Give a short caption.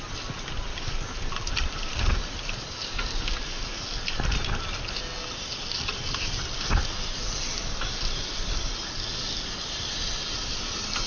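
Ride noise from a camera on a vehicle travelling a bumpy dirt track: a steady hiss with scattered knocks and rattles.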